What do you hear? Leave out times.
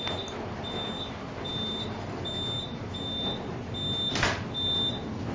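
Inside a high-speed passenger elevator car rising fast: a steady low running noise.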